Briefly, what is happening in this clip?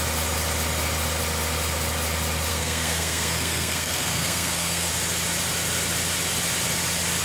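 Large band sawmill running, its blade sawing lengthwise through a big hardwood log: a steady motor hum under a noisy cutting sound that swells and eases a few times.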